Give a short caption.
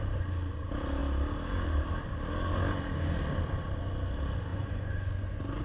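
Off-road dirt bike engine running on a trail ride, its pitch rising and falling with the throttle.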